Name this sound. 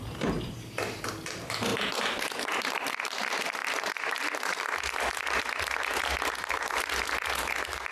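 audience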